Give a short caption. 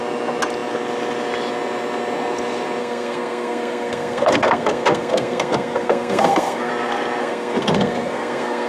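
Epson WorkForce inkjet printer's mechanism running as it checks the reset ink cartridges.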